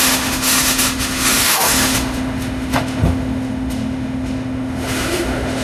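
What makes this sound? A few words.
aluminum foil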